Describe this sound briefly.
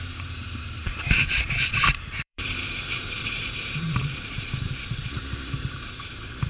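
Kawasaki ZRX1200 inline-four engine heard from the rider's seat, its pitch rising and falling as the bike accelerates and changes gear, over steady wind rush on the microphone.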